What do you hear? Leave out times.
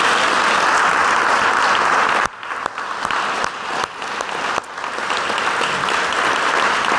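Congregation applauding, a dense patter of many hands clapping.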